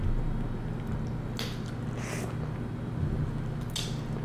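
A boiled head-on shrimp being peeled by hand close to the microphone: two sharp cracks of shell, one about one and a half seconds in and one near the end.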